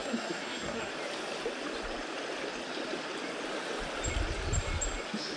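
Shallow creek water running over rocks: a steady, even rush. A brief low rumble rises about four seconds in.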